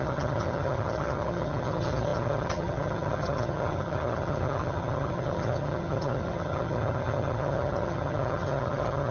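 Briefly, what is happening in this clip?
Steady low drone of a fishing boat's engine and machinery under way in heavy seas, with a hiss of wind and water and a few faint clicks.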